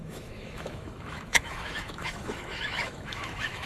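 Water splashing at the surface as a hooked bonito thrashes close to shore. There is a single sharp click about one and a half seconds in.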